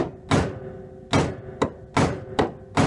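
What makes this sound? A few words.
hammer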